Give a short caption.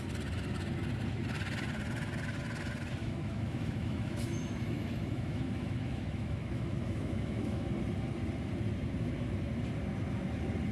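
Passenger train coaches rolling past close by, a steady rumble and clatter of wheels on the rails.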